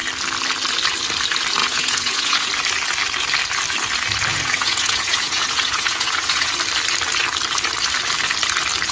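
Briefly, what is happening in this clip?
Bread-crumbed chicken drumsticks deep-frying in hot oil: a steady, dense sizzle and crackle.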